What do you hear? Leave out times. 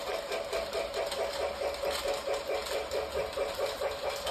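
Battery-powered toy Christmas train running around its track.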